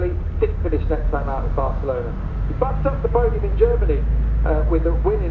moto three free practice one ... maggotts ... olympus ls 14 integral mics ...